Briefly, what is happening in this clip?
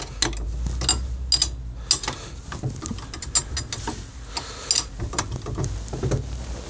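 Metal clinks, taps and knocks of a spanner, screwdriver and painted steel parts being handled and bolted together while a small homemade wood lathe is assembled. The sharp clicks come irregularly throughout, some in quick clusters.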